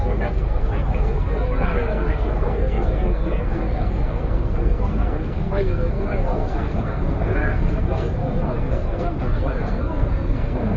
Guangzhou St., Wanhua Dist., Taipei City - in the square